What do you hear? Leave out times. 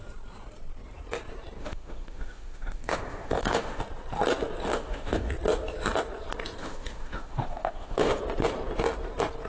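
Close-miked chewing of jamun (black plum) fruit: many short, sharp mouth smacks and clicks at an uneven pace.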